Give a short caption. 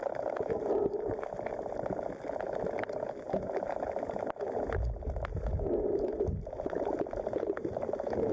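Underwater sound picked up through a camera housing: muffled water noise and gurgling, with a steady buzzing hum and deep rumbling surges several times.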